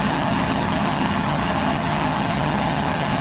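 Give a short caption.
Mobile crane's engine running steadily, a low, even drone.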